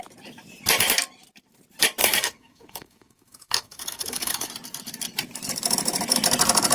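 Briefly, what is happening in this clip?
Sharp metal clicks and knocks of steel bar clamps being set and screwed tight across a wooden panel.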